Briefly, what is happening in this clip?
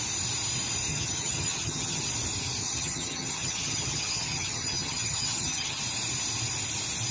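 BAE Hawk jet's turbofan engine running steadily at a constant level, with a high-pitched whine over a low rumble.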